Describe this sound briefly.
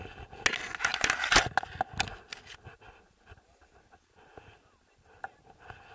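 Wind noise on a hand-held action camera's microphone as a tandem paraglider lands. It is broken by scraping and rustling as the harness, lines and camera drag through tall weeds.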